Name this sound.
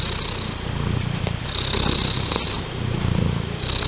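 cat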